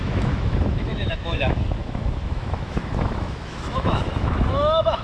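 Wind buffeting the microphone: a steady low rumble, with brief snatches of voices.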